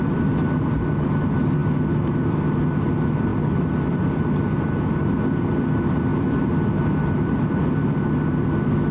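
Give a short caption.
Inside the cabin of a Boeing 737-800 taxiing: its engines run steadily at low taxi power under the cabin air noise, a constant rumble with a thin high whine over it.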